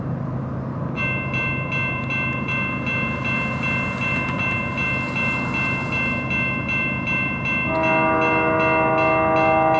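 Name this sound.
crossing bell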